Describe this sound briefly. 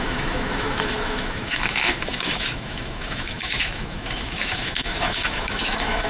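Irregular scraping and rustling with scattered sharp clicks as stiff insulated electrical wires are pushed into a wall box behind a plastic switch module.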